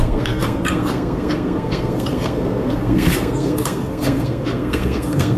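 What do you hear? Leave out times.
Eating with the hands: close-up chewing and the small wet clicks and smacks of fingers mixing rice and curry on plates, scattered through, over a low steady hum.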